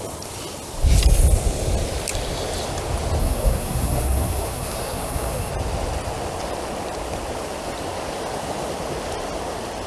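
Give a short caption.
Steady rush of flowing stream water.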